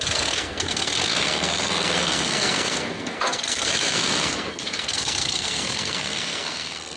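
A vehicle engine running with a loud rattling clatter, steady throughout and easing off slightly near the end.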